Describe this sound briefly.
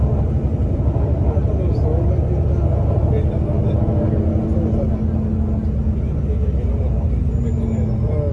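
Volvo B9TL double-decker bus's diesel engine and Voith automatic gearbox heard from inside on the upper deck while driving, the engine drone pulling in long stretches and easing off between them.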